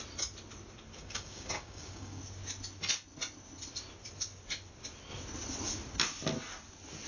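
Scattered small clicks and taps of a small screwdriver and fingers working the drive-bracket screws inside an opened 2012 MacBook Pro, over a faint steady low hum.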